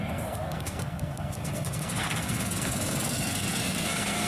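Twin turbofan engines of a Cessna Citation V business jet climbing away after takeoff: a steady low rumble.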